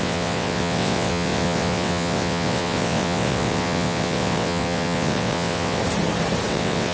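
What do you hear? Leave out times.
A steady, even hiss with a faint low hum underneath and no distinct events.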